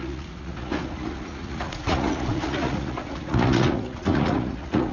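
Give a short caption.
Heavy earthmoving machinery running with a steady low engine rumble.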